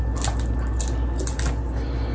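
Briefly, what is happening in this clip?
Irregular small clicks and crackles of Dungeness crab shell being picked apart at the table and the meat being eaten, over a low steady hum.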